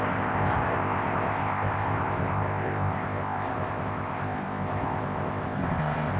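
Steady low outdoor background rumble with a hum, swelling slightly about five and a half seconds in.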